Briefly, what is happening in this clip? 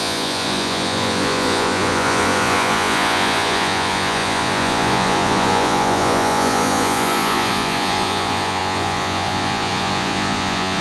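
Three coupled Class 153 diesel railcars pulling away past the platform under power, their underfloor Cummins diesel engines running with a steady low hum over wheel and rail noise.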